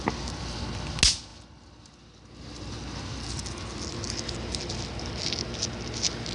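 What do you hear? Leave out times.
Bang snaps (snap pops) thrown onto concrete, each going off with a single sharp crack.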